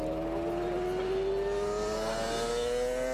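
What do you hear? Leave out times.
Two-stroke Honda 500 cc Grand Prix racing motorcycle accelerating in one long pull, its engine note rising steadily in pitch and growing louder.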